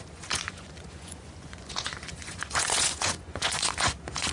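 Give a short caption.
Clear slime packed with jelly cubes being squeezed, pressed and stretched by hand. It gives irregular bursts of sticky, crackly squelching with short pauses between squeezes.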